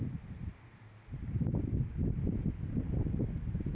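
Wind buffeting a phone's microphone: an uneven low noise that gets louder about a second and a quarter in, with irregular gusts.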